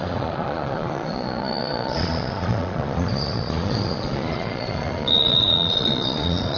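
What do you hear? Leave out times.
A basketball game on an indoor court: sneakers squeaking on the floor in short high squeals, a ball bouncing, and players' voices echoing in the hall.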